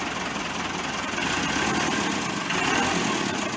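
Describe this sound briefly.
A new Ford 5880 tractor's diesel engine idling steadily.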